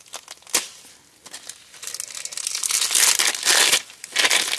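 Thin clear plastic bag crinkling as hands pull it open around a rolled canvas, growing louder over the last couple of seconds. A single short click about half a second in.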